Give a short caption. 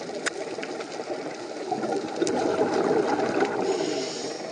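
Scuba diver breathing through a regulator underwater.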